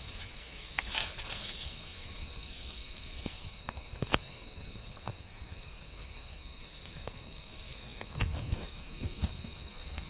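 Night insects trilling steadily in two high, even tones, with a few faint clicks and rustles now and then.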